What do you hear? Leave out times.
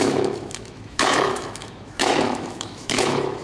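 Long poles striking windshield glass sheets lying on the ground, each blow a sharp crack and crunch of the glass.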